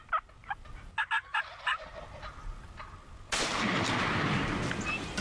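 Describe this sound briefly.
A string of about ten short wild turkey calls.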